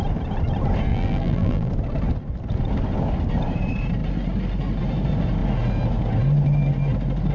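A Class A motorhome on the road: steady engine and road rumble, with a louder low hum for about half a second near the end.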